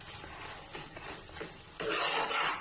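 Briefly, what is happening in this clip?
Steel spoon scraping and knocking against a non-stick kadhai while stirring grated potato frying in ghee, in three flurries of strokes.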